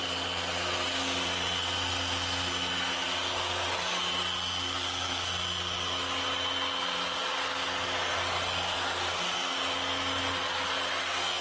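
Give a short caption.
Electric orbital polisher with a small foam pad running at speed setting 5, buffing a plastic headlight lens with all-in-one polish. It gives a steady motor hum and whine, whose low drone dips briefly a few times as the pad is pressed and moved across the lens.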